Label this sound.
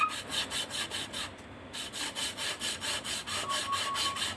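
sandpaper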